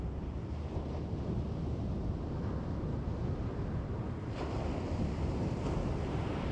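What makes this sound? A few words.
ocean waves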